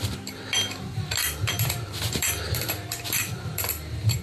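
Sharp metallic clinks of a spanner working the small bolts on a removed gear-type oil pump from a Peugeot Boxer, about two uneven clicks a second as the spanner is worked and repositioned on the bolt heads.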